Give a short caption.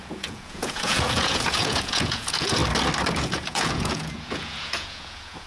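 A push lawn mower dragged across a snow-covered pickup bed and heaved over the side onto a scrap pile.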